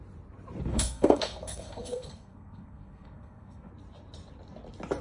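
A burst of knocks and scuffling about half a second in, then a few faint taps and one more knock near the end.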